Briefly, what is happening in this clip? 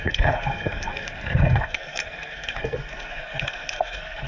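Sea water sloshing and splashing in uneven swells, with many scattered small clicks and knocks.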